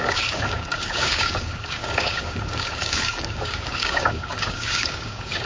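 Choppy water splashing and slapping against a kayak's hull close to the microphone, with a fresh splash about once a second as the paddle strokes and waves hit. Wind rumbles on the microphone underneath.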